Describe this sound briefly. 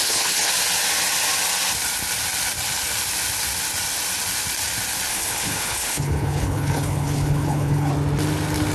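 Hot oil sizzling loudly in a steel kadai as a potato curry fries on a gas stove.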